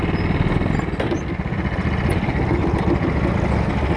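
Go-kart's small engine idling steadily, loud and close from a camera mounted on the kart.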